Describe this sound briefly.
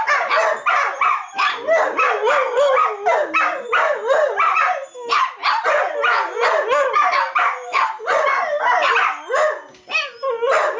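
Several dogs howling together in overlapping, wavering howls, mixed with short barks and yips, with a few brief breaks.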